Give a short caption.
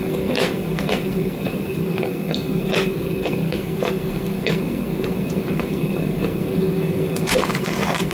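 Close-up crunching and chewing of a white chunk of 'Vasilpolye zefirka' edible chalk.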